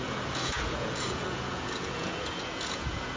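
Ratchet wrench with a size-10 socket clicking in short, irregular runs as the oil sump nuts on an automatic gearbox are undone.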